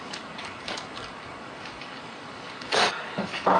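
Small parts handled and set down on a table: a few faint ticks, then two sharp clicks about two and a half seconds in, less than a second apart.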